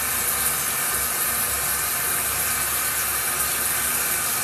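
Steady hiss of water running from a bathroom sink tap.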